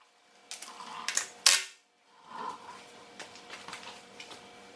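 A few sharp metallic clicks and a louder clunk just after one and a half seconds in, from tools being worked at the wheel's lug nuts, then a faint steady hum.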